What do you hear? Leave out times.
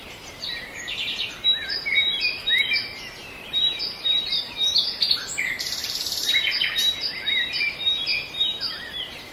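Small birds chirping and twittering in bouts, with runs of quick, evenly repeated high notes among varied chirps.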